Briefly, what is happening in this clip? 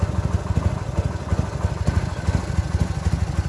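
1979 Harley-Davidson FLH Shovelhead's V-twin engine idling steadily, with no revving.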